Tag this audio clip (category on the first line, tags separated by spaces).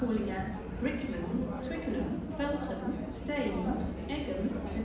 Sound effects > Vehicles
anno clapham-junction london platform railway station train